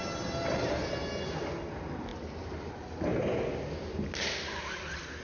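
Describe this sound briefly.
STILL RX60 electric forklift driving.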